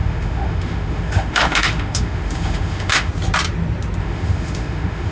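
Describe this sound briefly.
Frozen ice blocks being picked up and knocked about in a metal tray by gloved hands: scattered clinks, scrapes and crackles of ice against ice and metal, a handful at a time with pauses between, over a steady low hum.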